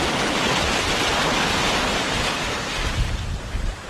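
Seawater rushing and splashing as a cooking pan is held in the sea alongside the moving sailboat to wash it out. The rush swells at the start and eases off after about three seconds.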